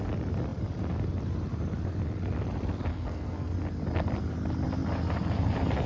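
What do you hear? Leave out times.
Motorcycles running at highway cruising speed, a steady engine drone buried in heavy wind noise on the microphone.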